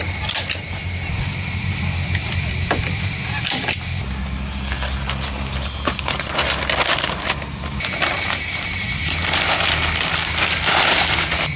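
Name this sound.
building work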